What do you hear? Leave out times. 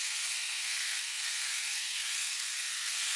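Gas torch flame hissing steadily as it heats a steel gate frame for a hot-applied plum brown finish.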